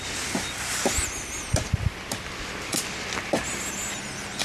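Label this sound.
digging tool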